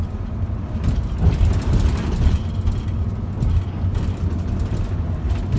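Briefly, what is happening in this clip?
Cabin noise of a moving intercity bus.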